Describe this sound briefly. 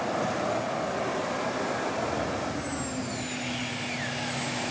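A 7,500 lb modified pulling tractor runs at full power for a pull down the track.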